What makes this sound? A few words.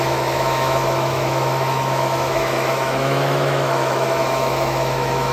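leaf blower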